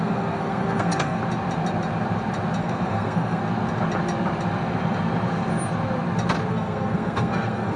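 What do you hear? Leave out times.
New Holland T5 tractor's diesel engine running steadily, heard from inside the cab, with scattered short clicks and knocks as the front loader works snow.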